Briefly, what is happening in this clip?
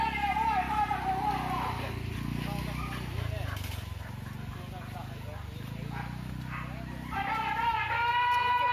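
Men's long, drawn-out shouted calls.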